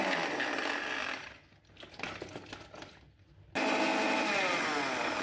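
Electric countertop blender chopping ginger and turmeric pieces, run in two pulses: the first eases off after about a second and a half, the second starts abruptly nearly four seconds in and its pitch falls away as it runs down.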